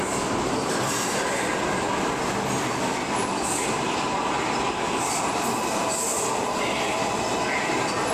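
An R142-series New York City Subway train moving along the station platform: steady wheel-on-rail running noise with a faint steady whine and a few brief hissy flares.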